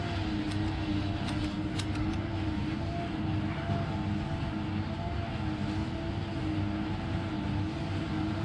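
Steady mechanical hum with a slowly wavering pitch over a low rumble. A few light clicks about a half to two seconds in, from scissors snipping.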